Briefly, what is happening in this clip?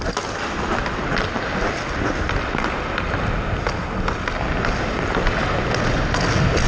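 Ice hockey skates gliding and scraping on rink ice, a steady hiss of the blades.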